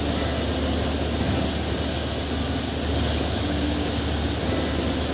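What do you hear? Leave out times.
Steady, unbroken drone of a boat's engine running at constant speed, mixed with a wide hiss of wind and water on the river.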